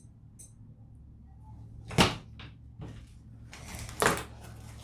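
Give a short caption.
Homemade slime studded with pumpkin seeds being stretched, squished and pressed onto a tabletop by hand. A few faint sticky clicks come first.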